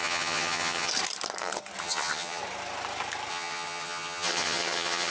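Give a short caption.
A car runs at low speed while its tyre rolls over plastic toys, crushing them in several bursts of sharp cracking and crunching.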